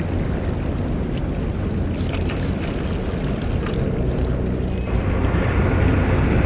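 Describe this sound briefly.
Steady wind buffeting the microphone over open water, with water lapping around a small boat.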